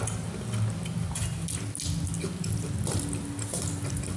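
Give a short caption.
Eating rice by hand: fingers squishing and mixing wet rice in its starchy water on a steel plate, with small wet clicks and smacks throughout.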